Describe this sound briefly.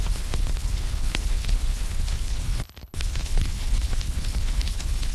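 Steady white-noise static, heaviest in a low rumble, scattered with faint crackles and clicks.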